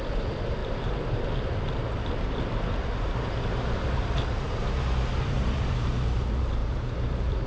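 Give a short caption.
Steady wind buffeting on the microphone and low road rumble from a camera moving along a paved street.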